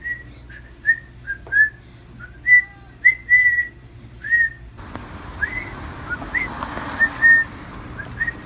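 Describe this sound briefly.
A tune whistled in short, quick notes, carrying on through the whole stretch.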